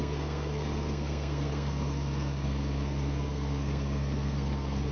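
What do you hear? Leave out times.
Large band sawmill's drive machinery running with a steady, loud low hum.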